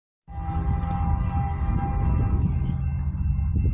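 Distant CSX freight locomotive's air horn sounding a steady chord, held from about half a second in and fading after about three seconds, over a low rumble.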